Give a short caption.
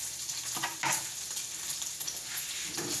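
Diced bacon sizzling in a small frying pan, with irregular sharp knocks of a knife chopping chives on a plastic cutting board.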